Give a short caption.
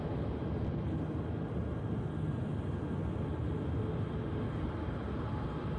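KTM ETS electric train running into the platform and past, a steady rumble of wheels on the rails with a faint whine on top.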